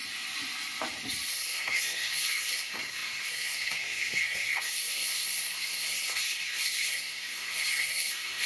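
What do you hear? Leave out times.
Vertical bandsaw cutting through wooden planks, a steady high hiss of the blade in the timber. Scattered short knocks from boards handled on the saw table.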